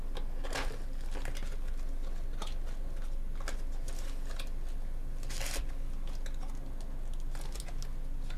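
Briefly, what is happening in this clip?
A cardboard hobby box of trading cards being opened and unpacked by hand: tearing and crinkling of wrapping, with irregular rustles and taps as the boxes and packs are handled. A steady low hum sits underneath.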